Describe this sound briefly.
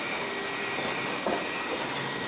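Komori Sprint single-colour sheetfed offset press running at printing speed: a steady hissing whir with a faint high whine over it and a few brief clicks.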